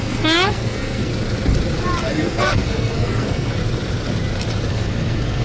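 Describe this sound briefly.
A steady low hum.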